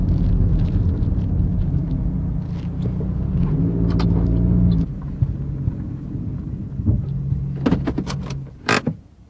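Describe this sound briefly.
Car engine heard while driving, a steady low hum whose pitch rises and falls a few times with speed.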